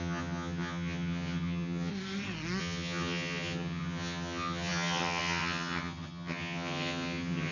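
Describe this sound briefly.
Motocross dirt bikes racing past one after another, their engines revving up and down through the corner. The pitch rises and falls with throttle and gear changes, and the sound swells as each bike comes by, several times over.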